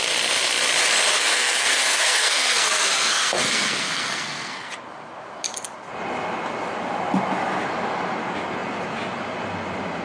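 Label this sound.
cordless drill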